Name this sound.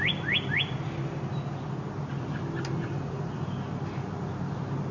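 bird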